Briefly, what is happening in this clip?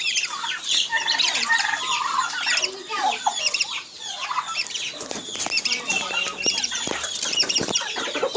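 Domestic chickens clucking and calling continuously, with many short calls overlapping.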